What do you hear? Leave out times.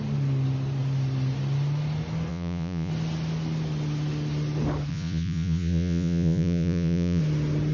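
Jet ski engine running at speed, its pitch rising and falling several times as the throttle changes, over the rush of water.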